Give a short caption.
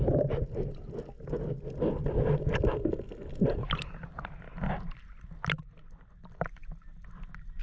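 Water sloshing and gurgling around a camera moving at and below the surface, muffled while it is underwater, with scattered clicks and splashes.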